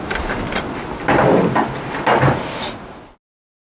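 Drum-and-toner cartridge assembly of a Brother laser printer being lifted out and handled: a few plastic knocks and scrapes, the clearest about a second in and again about two seconds in. The sound cuts off suddenly about three seconds in.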